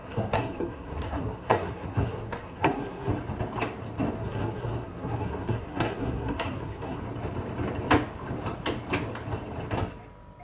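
Bosch Serie 8 front-loading washing machine drum turning during the wash, with laundry tumbling and irregular knocks and clicks, for about eleven seconds before it stops near the end.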